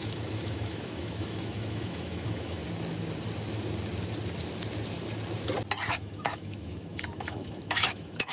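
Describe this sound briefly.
Chicken gizzards sizzling in a non-stick pan as they are stirred with a spatula.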